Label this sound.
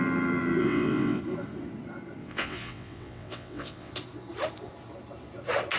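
shout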